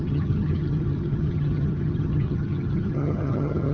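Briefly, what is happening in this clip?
Gas burner of a commercial wok stove running with a steady low rumble, while battered loach strips fry in hot oil in the wok.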